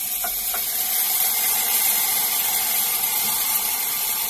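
Steady hiss of masala cooking in an open aluminium pressure cooker on a gas stove, with a couple of faint taps in the first second as soaked rice is tipped in from a plastic bowl.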